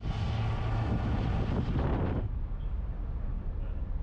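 Yamaha Fazer 800 motorcycle riding slowly, heard as wind rushing over the camera microphone with a low engine hum underneath; the rush is strong at first and drops off about two and a half seconds in.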